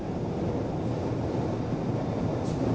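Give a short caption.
1977 KONE inclined elevator car travelling along its sloping shaft: a steady low rumble of the running car.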